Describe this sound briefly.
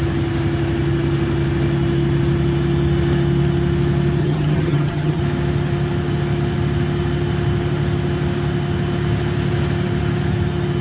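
MAN Lion's City city bus's rear-mounted diesel engine idling while the bus stands still.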